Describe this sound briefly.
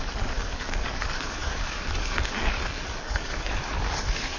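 Wind buffeting the camera microphone over the rolling noise of a 29-inch mountain bike's tyres on a dirt road.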